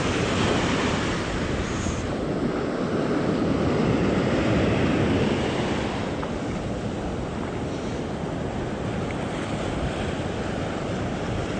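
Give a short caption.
Ocean surf breaking and washing up a sand beach, with wind buffeting the microphone.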